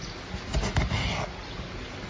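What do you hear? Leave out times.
Kitchen knife slicing through a tomato onto a wooden cutting board.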